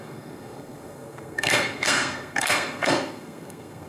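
Hamann Manus E mechanical calculator clacking: four sharp metal clicks in two pairs, starting about one and a half seconds in, from its crank and carriage mechanism being worked.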